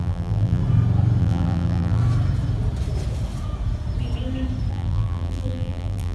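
A low engine drone swells about half a second in and fades away over the next few seconds, with scattered faint bird chirps.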